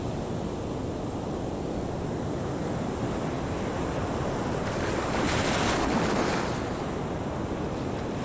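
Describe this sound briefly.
Steady rush of ocean surf.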